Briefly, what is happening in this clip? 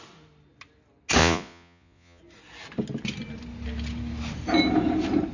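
Pneumatic impact wrench fired in bursts on the front-wheel bolts.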